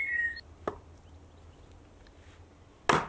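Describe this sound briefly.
A small axe chopping and splitting firewood on a wooden chopping block.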